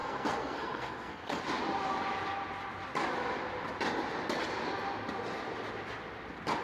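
Tennis balls struck by rackets during a rally on a clay court, a sharp hit every second or so, each echoing in a large indoor hall.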